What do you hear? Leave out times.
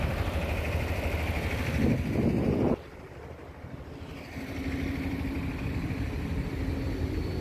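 Caterpillar crawler excavator's diesel engine running steadily, with no breaker strikes.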